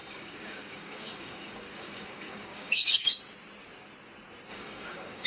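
A caged green parakeet calling: one loud shrill shriek about two and a half seconds in, lasting about half a second, and a shorter high call near the end.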